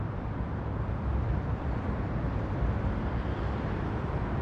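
Steady city street ambience: a low rumble of traffic, growing a little louder after about a second.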